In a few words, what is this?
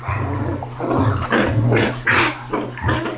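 dog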